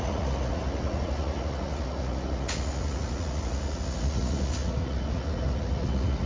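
Amtrak California F59PHI diesel-electric locomotive running with a steady low rumble as the train moves, with a short sharp click about two and a half seconds in and a fainter one about four and a half seconds in.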